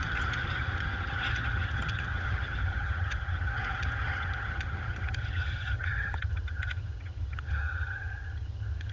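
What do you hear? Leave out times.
Wind buffeting an action camera's microphone while skiing downhill, with skis hissing and scraping over snow and scattered sharp clicks.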